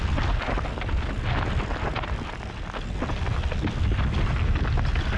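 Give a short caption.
Mountain bike riding fast down rocky dirt singletrack: wind buffets the microphone in a heavy, uneven rumble, while the tyres run over dirt and stones and the bike rattles and knocks over the bumps.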